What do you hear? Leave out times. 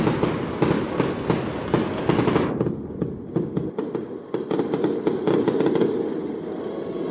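Fireworks going off in a dense barrage: rapid, overlapping bangs and crackling pops from rockets and comets launched from the ground and bursting overhead.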